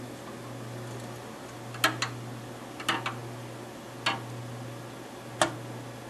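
Lenco L75 idler-drive turntable running, with a steady low hum and a handful of sharp clicks at irregular intervals.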